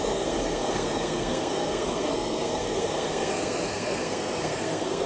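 Chaoba 2000-watt hand-held hair dryer blowing steadily on its hot-air setting, a constant rushing whir of fan and airflow.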